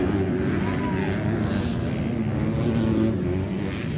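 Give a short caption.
Motocross bike engines running at race pace, their pitch rising and falling as the riders work the throttle.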